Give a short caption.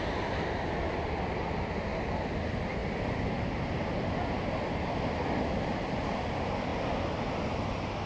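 Ocean surf breaking and washing up over the sand at the water's edge, a steady rushing with gentle swells in level.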